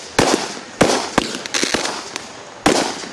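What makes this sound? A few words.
fireworks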